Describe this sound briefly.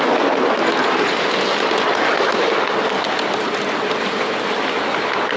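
A ride-on miniature railway train running along the track, heard from aboard: a steady rumble of wheels on rail.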